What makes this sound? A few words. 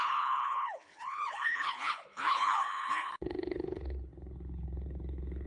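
cheetah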